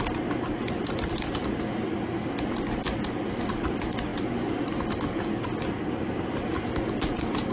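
Typing on a computer keyboard: an uneven run of quick key clicks with short pauses between bursts.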